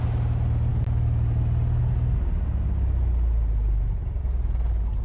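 1975 Mooney M20F's 200 hp fuel-injected four-cylinder Lycoming IO-360 engine and propeller running at low taxi power, heard inside the cabin. Its note drops lower about two and a half seconds in and changes again near the end as the mixture is pulled and the engine winds down for shutdown.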